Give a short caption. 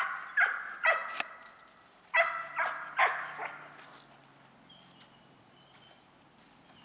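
Doberman barking.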